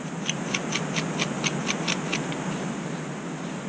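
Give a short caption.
Dandruff being scratched off a scalp through thick hair.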